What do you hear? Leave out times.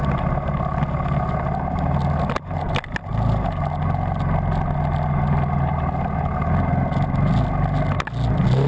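Dirt bike engine running along a rough trail, its pitch rising and falling with the throttle.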